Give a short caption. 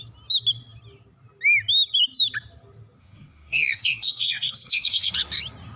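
Oriental magpie-robin singing.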